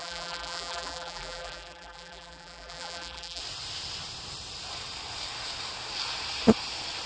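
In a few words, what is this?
hiss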